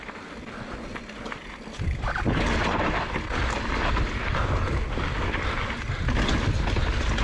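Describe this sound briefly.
Wind buffeting an action-camera microphone as a mountain bike descends a dirt trail. Tyres roll over dirt and gravel, and the bike rattles and knocks over rocks and roots.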